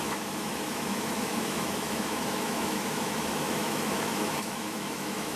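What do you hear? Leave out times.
A fan running steadily, with meat and vegetables sizzling on an electric grill plate as they are stirred.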